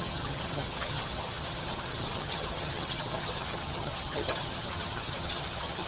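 Steady rain falling, a continuous hiss with scattered faint drop ticks over a low steady rumble.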